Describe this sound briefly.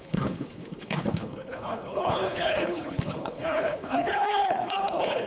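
Men's voices calling out to one another during a football game on artificial turf, with several sharp thuds of the ball being kicked.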